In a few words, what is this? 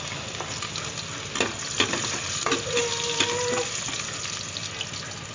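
frying food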